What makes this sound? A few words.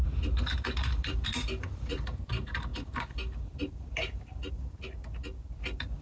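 mainspring winder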